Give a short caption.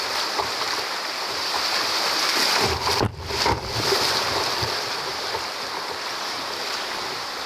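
Whitewater rapids rushing in high water after heavy rain, with waves splashing around the bow of a kayak.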